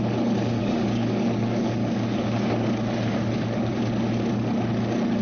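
The twin Allison V-12 engines of a Lockheed P-38L Lightning running at idle on the ground, propellers turning, a steady low drone with a slow, even throb.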